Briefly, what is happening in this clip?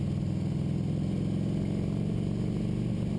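Motorcycle engine running under way.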